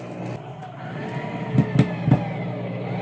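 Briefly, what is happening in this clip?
Corded power drill running in spurts while fastening the window frame, its motor speed rising and falling, with several sharp knocks on the frame.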